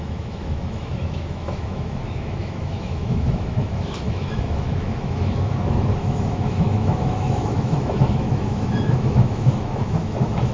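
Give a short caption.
Siemens C651 metro train running, heard from inside the carriage.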